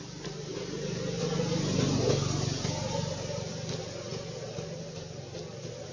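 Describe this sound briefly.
A motor vehicle's engine passing by.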